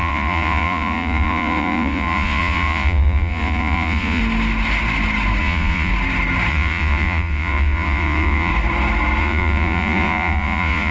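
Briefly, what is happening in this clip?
Onboard sound of a small open-cockpit race car's engine under racing load.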